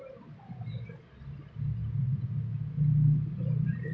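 A low rumble that grows much louder about two seconds in.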